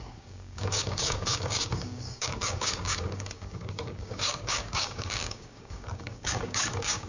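Small ratchet wrench clicking in short runs of rapid clicks as it turns out the cap screws on a Bostitch roofing nailer.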